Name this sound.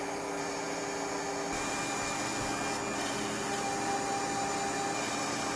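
CNC router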